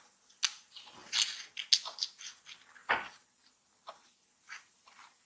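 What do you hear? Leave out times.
Fingers handling and pressing a small cardstock model house on a cutting mat: light irregular taps, clicks and crinkles of card.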